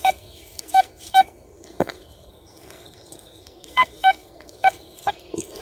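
Quest Q20 metal detector sounding off over a buried target: about seven short, irregular beeps, a couple of them a little higher in pitch. The signal is unsteady, its target ID wavering around 76–77.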